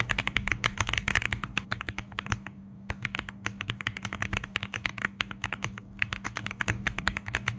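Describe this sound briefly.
Fast typing on a JRIS 65 mechanical keyboard fitted with Akko Cream V3 Pro switches.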